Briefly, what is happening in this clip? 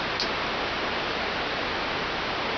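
Steady, even hiss of surf washing on the beach.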